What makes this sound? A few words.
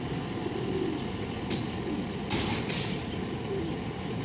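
pigeon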